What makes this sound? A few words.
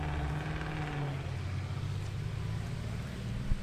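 car engine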